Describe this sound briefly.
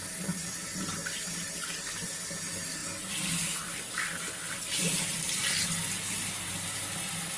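A few soft rustles.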